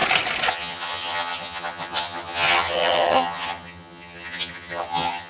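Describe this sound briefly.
Rustling and handling of a plastic food container, with scattered sharp clicks and knocks.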